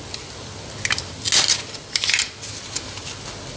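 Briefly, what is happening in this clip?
Snap-off utility knife cutting through the stitching of an old leather wallet, in scattered sharp snips, with the fabric lining and leather being pulled apart and handled.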